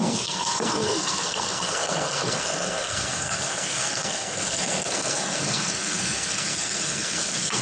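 Water being poured steadily into a pot of chicken curry, a continuous splashing flow, while a ladle stirs and knocks against the metal pot about half a second in and again near the end.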